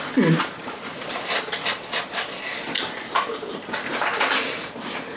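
Close-up mouth sounds of a person chewing a bite of flaky Yorkshire pudding: soft wet clicks and smacks. Near the start there is a short, falling hum from the voice.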